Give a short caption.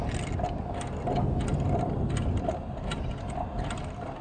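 Hand-cranked gearing of a battleship's anti-aircraft gun mount being turned.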